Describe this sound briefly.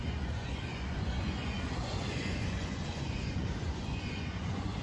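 Florida East Coast intermodal freight cars rolling past at close range: a steady rumble and clatter of steel wheels on rail, with faint high wheel squeals coming and going.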